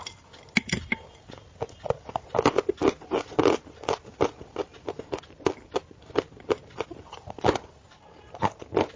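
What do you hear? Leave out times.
White chalk being bitten and chewed close to the microphone.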